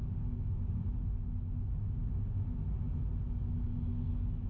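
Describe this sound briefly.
Car driving at a steady pace: an even low rumble of engine and road noise with a constant hum underneath.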